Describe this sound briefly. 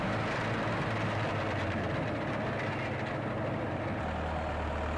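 Farm tractor's diesel engine running steadily close by as the tractor drives across a field.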